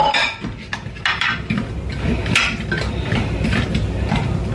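A metal spoon clinking and scraping against a white ceramic baking dish while tossing chunks of oiled potato, carrot and pepper. Sharp clinks come irregularly, the loudest right at the start and about two and a half seconds in.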